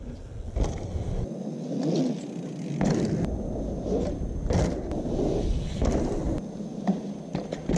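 Mountain bike tyres rolling and crunching over a dirt trail, with several sharp clacks and rattles from the bike over bumps.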